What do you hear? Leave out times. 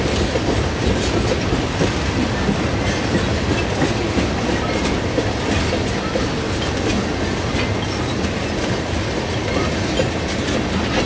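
Freight train tank cars and boxcars rolling slowly past, a steady rumble of steel wheels on rail with clickety-clack over the rail joints and occasional faint wheel squeaks.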